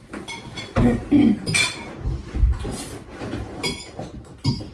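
Forks and cutlery clinking and scraping against plates as several people eat at a table, with a handful of scattered sharp clinks.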